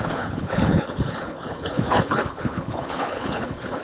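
A lowered bike rattling and knocking irregularly as it rolls over a bumpy dirt trail, with scattered jolts and clatters from the frame and parts.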